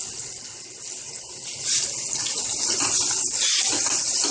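Masala gravy paste frying in oil in a nonstick wok, a faint sizzle that grows louder about two seconds in. A spatula stirs and scrapes the pan near the end. This is the bhuna stage, frying the masala down on medium heat.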